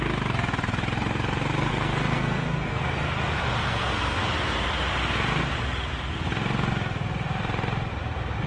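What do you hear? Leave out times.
Honda CB350's single-cylinder engine and exhaust under way, its note climbing and falling as the rider pulls through the gears.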